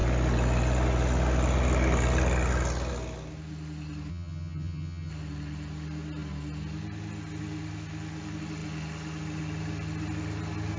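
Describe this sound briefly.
John Deere 1025R compact tractor's three-cylinder diesel engine running steadily while its 54-inch mid-mount mower deck cuts tall grass.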